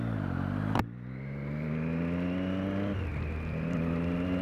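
Triumph Speed Triple 1050's three-cylinder engine under way: the revs fall, a sharp click comes about a second in, then the engine pulls up steadily in one gear, dips briefly at an upshift, and climbs again.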